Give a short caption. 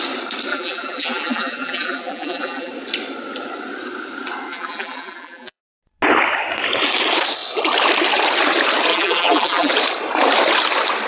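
Light crinkles and clicks of a plastic bag as hands pick at grilled fish, over a steady wash of flowing stream water.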